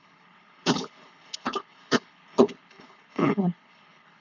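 A few short, irregular clicks and rustles from silver-tone chain necklaces and a plastic zip bag being handled.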